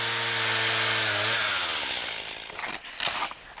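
Stihl chainsaw running at steady high revs as it cuts through a tree trunk, its note fading away about two seconds in. A few short, sharp sounds follow near the end.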